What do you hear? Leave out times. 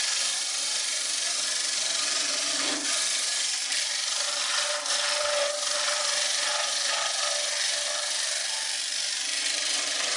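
Scraper cutter of an arm-mounted hollowing rig cutting inside a wooden hollow form spinning on a lathe: a loud, continuous scraping hiss of the tool on the wood over the steady hum of the lathe, as the inside is hollowed out.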